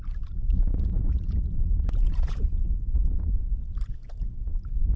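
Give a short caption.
Splashing and sloshing of shallow muddy water as hands grope through it, under a heavy, steady low rumble of wind buffeting the microphone.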